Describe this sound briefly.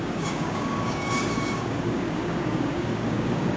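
JR West 113-series electric multiple unit pulling away from a station platform, its DC traction motors and running gear humming louder as the train gathers speed.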